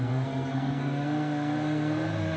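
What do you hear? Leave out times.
Suzuki Katana 4x4's engine running steadily under load as it crawls along a muddy track, the pitch dipping and rising briefly a few times.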